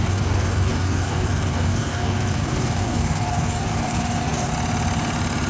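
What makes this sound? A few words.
tractor engine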